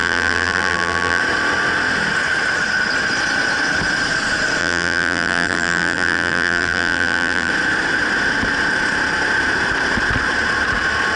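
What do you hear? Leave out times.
Racing go-kart running flat out on an indoor track: a steady high-pitched whine over the constant noise of the kart, with faint rises in pitch now and then.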